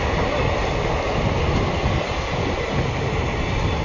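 Indian Railways passenger coaches rolling past on the track: a steady noise of wheels on rails, heaviest at the low end.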